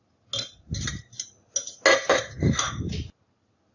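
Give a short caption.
Handling sounds at a glass beaker of plating solution: light clinks and knocks of glass, wire and a wooden stick.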